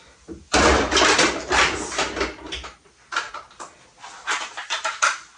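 Kitchen drawers and cupboards being rummaged: a loud clatter of items for about two seconds, then several lighter knocks and clicks.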